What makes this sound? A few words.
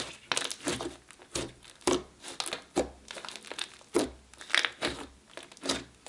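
slime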